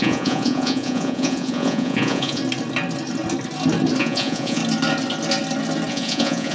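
Coolant draining from the radiator's open drain valve in a steady stream and splashing into a metal container, a continuous trickling splash.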